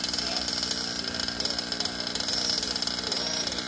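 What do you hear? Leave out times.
Small two-stroke petrol engines of 1/5-scale RC cars: a steady engine note runs underneath while another engine revs up and down as its car drives.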